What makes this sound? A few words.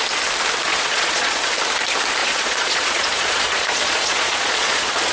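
rain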